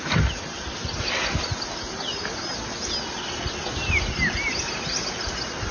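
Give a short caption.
Bush ambience: birds chirping in rapid repeated series for much of the time, with insects, a low rumble underneath and a couple of sharp knocks.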